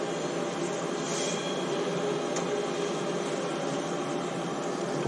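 Steady whirring hum of an electric locomotive-hauled passenger train standing at the platform, its fans and on-board equipment running, with faint high steady tones over it. The sound breaks off abruptly near the end.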